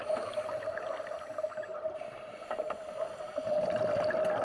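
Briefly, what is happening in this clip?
Scuba breathing recorded underwater.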